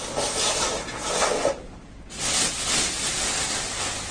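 Two stretches of rubbing and rustling with a short pause between: hands working torn bread pieces in a metal pot, then a clear plastic bag crinkling as it is handled.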